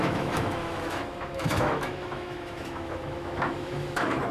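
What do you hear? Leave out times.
Large Hitachi hydraulic excavator running with a steady engine and hydraulic hum, while its steel bucket knocks against boulders, giving several separate clunks.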